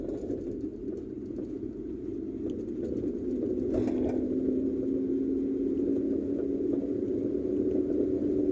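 Car engine and tyre noise heard from inside the cabin while driving. About three and a half seconds in, an engine hum comes up and holds, rising slightly in pitch as it gets louder, with a brief sharp click just before it.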